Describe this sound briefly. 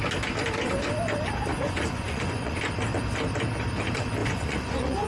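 Backyard hens giving a few short, rising calls now and then, amid many sharp clicks and taps, over a steady low hum.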